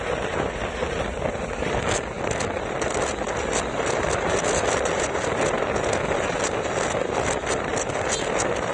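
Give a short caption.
Motorcycle riding along at a steady pace: the steady rush of wind over the microphone mixed with engine and road noise.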